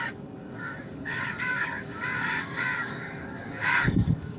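Crows cawing over and over, about two caws a second. A single low thump about four seconds in.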